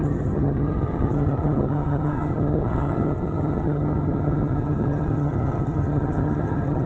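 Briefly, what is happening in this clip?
Kawasaki Ninja 250R's parallel-twin engine running while the bike is ridden, heard onboard.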